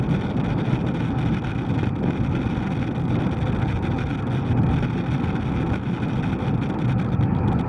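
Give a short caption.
Steady rushing road and traffic noise, with no breaks or sudden sounds.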